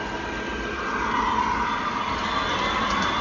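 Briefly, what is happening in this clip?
G-gauge model trains running on garden track: a steady rolling rumble of wheels on the rails.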